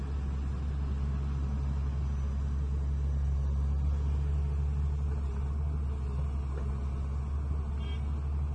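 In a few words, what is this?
excavator engine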